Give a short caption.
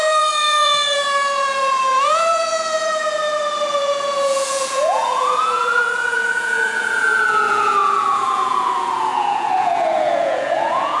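Los Angeles Fire Department fire engine sirens sounding as it responds.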